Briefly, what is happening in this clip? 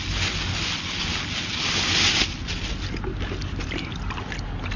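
Seawater sloshing in a plastic bucket as whole Australian salmon are swished about to rinse them.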